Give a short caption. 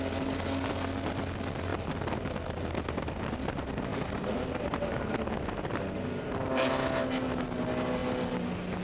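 Inside the cabin of a BMW E30 race car, its straight-six engine runs under racing load.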